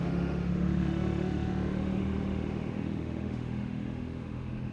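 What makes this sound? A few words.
motor vehicle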